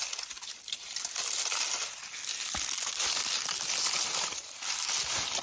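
Dry palm leaves rustling and crackling as they are crumpled and stuffed by hand under an iron kadai as fuel for the fire. It cuts off suddenly near the end.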